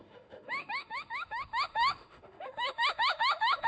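A young woman laughing hard in high-pitched, rapid 'ha-ha-ha' runs, three bursts with short breaks for breath between them.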